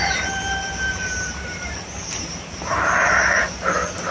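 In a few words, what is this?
rooster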